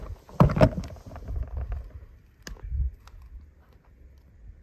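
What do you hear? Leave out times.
Hands handling a die-cast toy car and kinetic sand.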